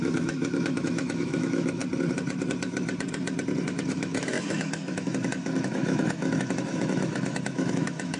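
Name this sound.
chainsaw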